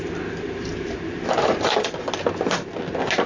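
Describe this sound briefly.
Hard plastic blister packaging and cardboard of a toy box being handled and pulled at.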